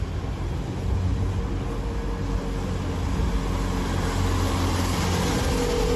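Bus engine running close by, a steady low drone that grows louder as the bus passes, then cuts off suddenly near the end.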